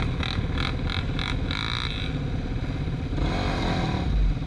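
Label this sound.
ATV engine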